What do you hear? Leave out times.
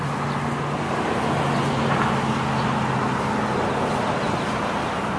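1957 Ford Thunderbird's 312 cubic-inch Y-block V8 idling steadily, heard close to the exhaust outlets in the rear bumper.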